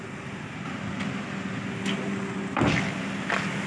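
A Perodua Bezza's car door shut once with a single loud thud about three-quarters of the way through. Two lighter clicks follow.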